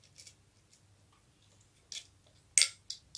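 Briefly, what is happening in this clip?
Scattered small metallic clicks and ticks of hand tools and screws while the X-axis belt tensioner of a Creality Ender 3 Pro 3D printer is fitted and tightened.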